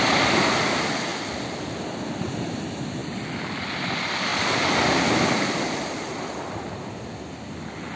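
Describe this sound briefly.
Sea waves breaking and washing up over a pebble beach.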